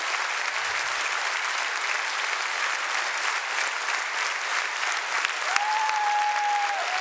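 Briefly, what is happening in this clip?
A theatre audience applauding steadily.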